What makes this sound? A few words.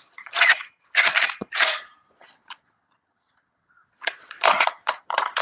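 rifle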